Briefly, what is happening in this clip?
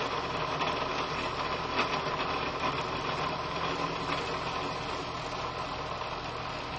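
Drill press running with a four-flute end mill cutting a groove in a metal block, the work fed slowly by hand: a steady machine hum with a fine rapid rasp of the cutter.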